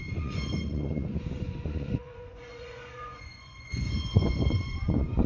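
J. Neils Lumber Co. Shay #5 steam locomotive's modified five-chime whistle blowing two long blasts, the first stopping a little over halfway through and the second starting near the end, over the rumble of the moving train.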